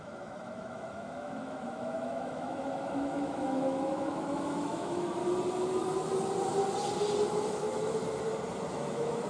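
Seibu 30000-series electric train pulling out and accelerating past, its inverter-driven traction motors whining in several tones that rise steadily in pitch as it gains speed, over the rumble of wheels on rail, growing louder throughout.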